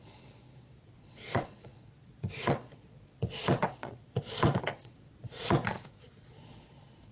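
Goko Kogetsu 300 mm SK carbon steel gyuto slicing through an apple half, five cuts about a second apart. Each stroke crunches through the apple flesh and ends with a sharp knock of the edge on the cutting board.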